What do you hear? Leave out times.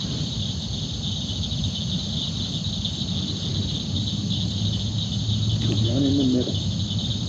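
Night insect chorus: a continuous, steady high-pitched trill of crickets and other insects, with a low steady rumble underneath.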